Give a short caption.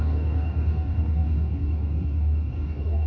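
DSB ME-class diesel-electric locomotive passing close by at low speed.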